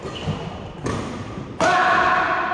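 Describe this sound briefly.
Badminton rally: about four sharp racket strikes on a shuttlecock, the last the loudest and ringing on in the hall.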